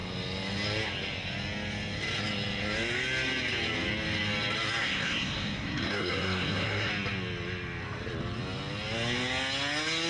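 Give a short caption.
Suzuki TS200R's two-stroke single-cylinder engine revving up and down again and again as the motorcycle accelerates and slows through tight turns.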